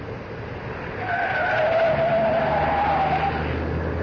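1930s cars driving fast through a curve, engines running, with tyres squealing from about a second in until near the end.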